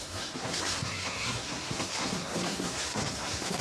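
A sharp bang, then a run of hurried footsteps and knocks as someone moves quickly through the rooms of a house, over a low hum.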